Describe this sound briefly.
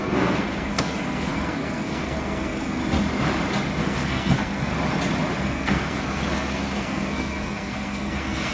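Plane hydraulic embossing press running: its hydraulic pump motor gives a steady low hum with a faint high whine, and scattered clicks and knocks come through it.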